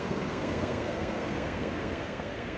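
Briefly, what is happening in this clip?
Ocean surf breaking and washing onto the shore in a steady, continuous rush, with wind buffeting the microphone.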